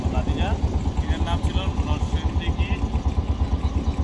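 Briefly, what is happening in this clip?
Engine of a wooden river boat running steadily, a fast, even low chugging throughout, with people talking over it.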